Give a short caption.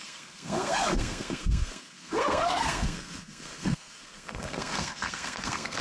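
A zipper on camping gear being pulled in several separate strokes, with a few dull thumps between them.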